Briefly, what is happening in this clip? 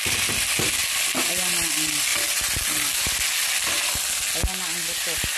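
Garlic, onion and raw chicken thigh pieces sizzling in hot oil in a stainless steel pot, with short clicks and scrapes as they are stirred.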